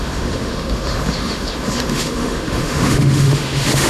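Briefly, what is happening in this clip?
Honeybees buzzing around an opened hive, a steady hum throughout.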